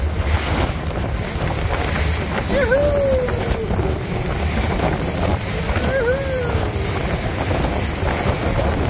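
Tour boat running fast through choppy sea: a steady rush of wind buffeting the microphone and water spray hissing off the hull, over a low rumble.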